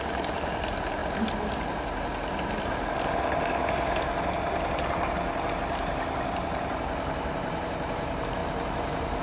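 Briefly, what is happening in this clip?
A small electric sampling pump runs steadily, pushing water through an in-line filter to fill a sample bottle.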